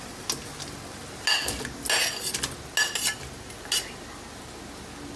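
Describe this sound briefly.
A utensil scraping and tapping against a plate, a string of sharp clicks, as sliced onion, tomato and ginger are pushed off it into a wok of water.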